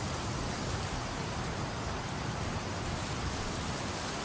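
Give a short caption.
Steady hiss of a winter snowstorm.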